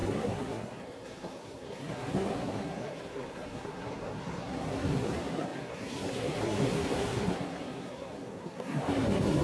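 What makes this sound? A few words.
ocean waves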